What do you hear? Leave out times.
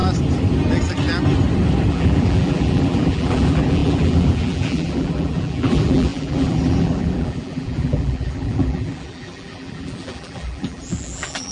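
Loud, steady rumble of a passenger train's wheels running on the rails across a steel truss river bridge, heard from inside the train.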